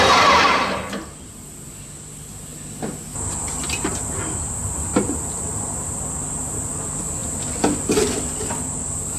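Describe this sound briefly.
Metal lathe running steadily with a gear whine while the spinning work is polished with emery cloth.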